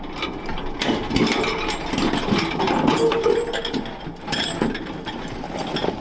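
Small electric winch running, its motor and gearbox giving a continuous rattling, clicking whir.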